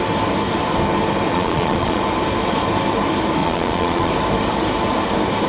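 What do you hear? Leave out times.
Pet-food and fish-feed extruder running steadily under its electric motor: a constant mechanical noise with a steady whine through it.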